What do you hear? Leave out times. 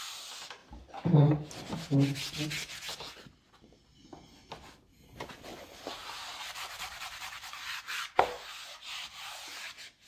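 Damp melamine foam sponge scrubbing the plastic case of a Macintosh 512Ke, a scratchy rubbing that comes in spells with short pauses between them.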